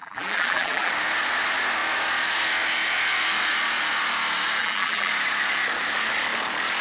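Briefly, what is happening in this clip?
Supercharged Holden VL Commodore doing a burnout, its engine held at high revs while the rear tyres spin and screech on the bitumen.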